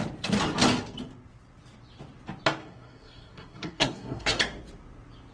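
Aluminium diamond-plate floor panel clattering as it is settled into place, then a few sharp metallic clicks as its freshly lubricated Dzus quarter-turn fasteners are turned and seated.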